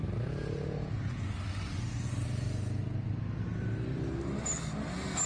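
Vehicle engines in slow passing traffic. A motorcycle engine drops in pitch as it goes by at the start, then a car engine runs low and steady and revs up a little toward the end. Two short high chirps come near the end.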